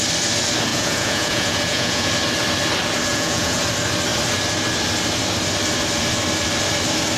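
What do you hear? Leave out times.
Fish-processing machinery running: a steady, loud mechanical noise with a hiss and a faint hum.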